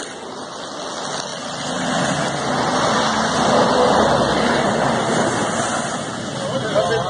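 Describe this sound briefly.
Outdoor noise by a highway with indistinct voices and a road vehicle going by.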